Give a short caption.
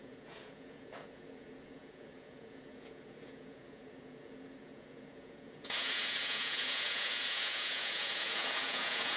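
Plasma cutter's compressed air rushing through the torch.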